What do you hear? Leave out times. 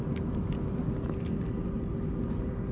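Steady low mechanical drone with a constant humming tone, from a ship's machinery in the harbour, over a wash of wind and water.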